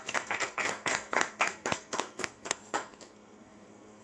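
Hand clapping from a small audience: distinct, separate claps, about four or five a second, that stop about three seconds in.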